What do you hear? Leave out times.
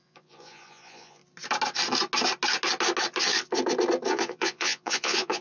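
Metal putty knife scraping softened old finish and chemical stripper off a wooden panel, in runs of quick rasping strokes with short pauses between. In a quieter stretch the wood is rubbed down with a rag.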